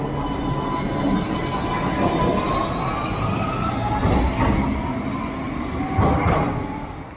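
CAF Urbos 3 light rail tram pulling away from the stop. Its electric traction drive whines steadily, rising a little in pitch as it gathers speed, over wheel and rail rumble. Two pairs of clanks from the wheels on the track come about four and six seconds in, then the sound fades as the tram leaves.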